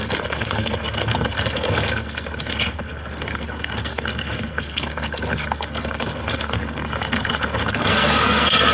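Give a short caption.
A metal spoon clinking and scraping against a frying pan while seasoning and stirring a simmering vegetable gravy, in bursts of sharp clicks over a steady low hum.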